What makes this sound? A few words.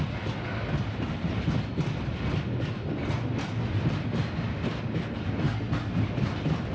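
freight train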